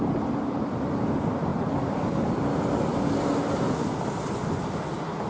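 Jet engines of a four-engined Airbus A340 airliner running as it taxis and turns onto the runway: a steady rumble and hiss, with a faint high whine in the middle.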